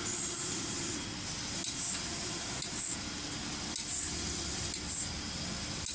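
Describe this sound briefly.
Automatic spray-painting line for cabinet doors and furniture panels running.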